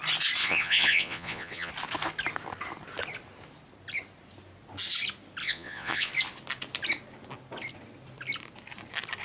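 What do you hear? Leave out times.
Budgerigar chattering and warbling: a steady stream of quick chirps and squeaks, with louder sharp calls scattered through.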